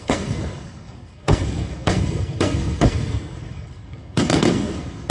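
Aerial firework shells bursting in a string of sharp bangs, about eight in all at uneven intervals, with a quick cluster of three about four and a half seconds in. Each bang trails off in a low rumbling echo.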